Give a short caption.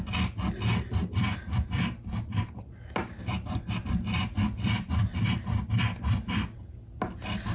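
A coin scraping the scratch-off coating from a paper lottery ticket in quick, repeated rubbing strokes.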